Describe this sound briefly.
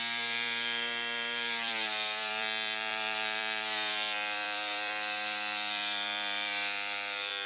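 AM 15 model-aircraft diesel engine running at speed on a test stand with its propeller turning, a steady high-pitched buzz.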